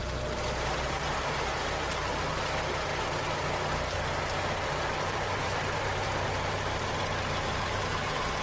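Mitsubishi car engine idling steadily, heard close up in the engine bay.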